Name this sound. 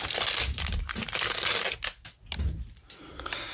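plastic packaging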